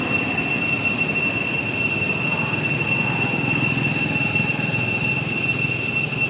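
Insects droning steadily as two unbroken high-pitched tones over a low, even hiss.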